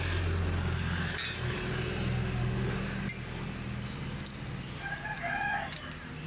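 Small metal injection-pump parts clinking against a steel dish of diesel fuel as they are picked out, over a steady low engine hum. A rooster crows briefly about four and a half seconds in.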